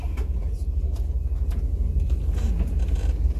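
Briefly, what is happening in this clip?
Intercity coach's diesel engine heard from inside the cabin.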